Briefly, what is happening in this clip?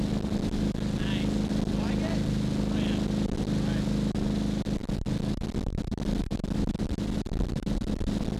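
Boat engine running steadily under loud rushing wake water, recorded on a camera-mounted Comica CVM-V30 Lite shotgun mic.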